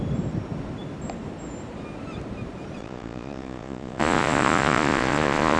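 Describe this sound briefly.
Outdoor ambience on a home-video microphone: a low rumble with a few faint, high chirps.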